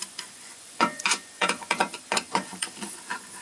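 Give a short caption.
A screwdriver undoing the small screws that hold an LED floodlight's aluminium reflector: irregular clicks and light metallic ticks as the screws turn and are handled.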